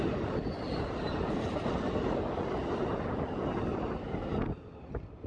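Amtrak Superliner bilevel passenger cars rolling past at speed: a loud, steady rumble and clatter of steel wheels on rail. It drops away suddenly near the end as the last car clears, leaving wind buffeting the microphone.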